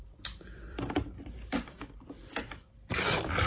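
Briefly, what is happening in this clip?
A few sharp plastic clicks and taps as the rear doors of a plastic toy RC van are worked open by hand.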